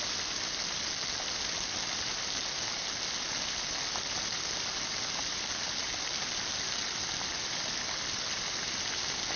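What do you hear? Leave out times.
Steady, even hiss of a rain shower, water falling as drops from a garden art installation.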